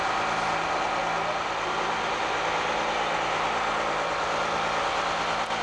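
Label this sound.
machinery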